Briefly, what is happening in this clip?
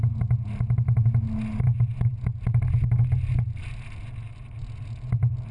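Engine of a small off-road vehicle driving on sand tracks, its revs rising and falling as the throttle is worked.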